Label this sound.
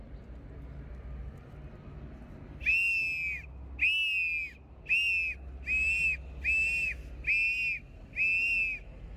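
whistle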